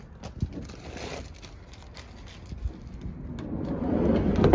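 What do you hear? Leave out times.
Thumps, knocks and clunks inside a delivery van: doors shutting and parcels and gear being moved about on the seat.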